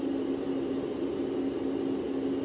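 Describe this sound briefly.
Electric vacuum cleaner running steadily: an unchanging motor hum over a constant rushing noise.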